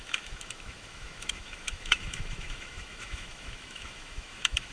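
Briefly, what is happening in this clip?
Mountain bike riding down a dirt singletrack: wind buffeting the camera microphone and tyres rumbling over dirt and roots, with scattered sharp clicks and rattles from the bike.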